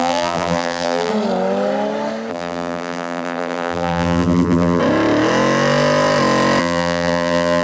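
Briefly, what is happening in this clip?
Car engines revved hard.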